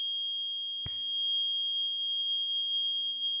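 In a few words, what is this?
buzzer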